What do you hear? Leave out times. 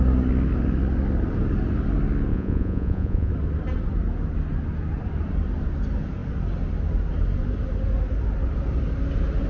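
Road traffic: vehicle engines running with a steady low rumble.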